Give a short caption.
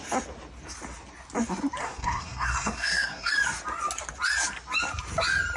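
Two-week-old bullmastiff puppies whimpering and squeaking while nursing on their mother.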